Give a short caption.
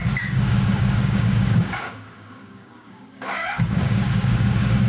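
Honda VF1000R's 1000 cc V4 motorcycle engine being started for the first time on swapped-in VF1000F carburetors.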